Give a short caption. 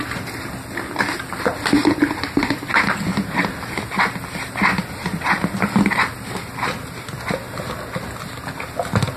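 Great Dane licking peanut butter out of a plastic jar: irregular licks and mouth smacks with sharp little clicks, coming in clusters throughout.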